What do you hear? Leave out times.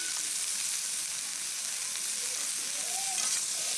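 Chopped pointed gourd leaves (polta pata) and eggplant frying in hot oil in a kadai, stirred with a metal spatula.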